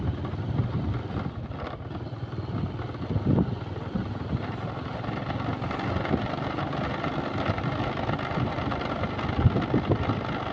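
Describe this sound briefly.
Motorcycle running along a road, its engine rumble mixed with road and wind noise.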